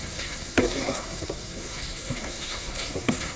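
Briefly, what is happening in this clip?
Wooden spatula stirring crab meat and shallots as they fry in oil in a small pan: a steady sizzle with a few scrapes and taps of the spatula against the pan.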